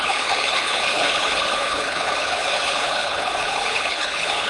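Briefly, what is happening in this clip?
Onboard sound of a racing go-kart lapping an indoor track: a steady mechanical whine made of several pitches that waver up and down through the corners.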